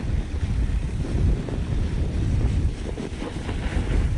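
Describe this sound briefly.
Wind noise on the microphone of a mountain bike riding downhill over packed snow, with the tyres hissing and crunching on the snow; short brighter scrapes come and go over a steady low rush.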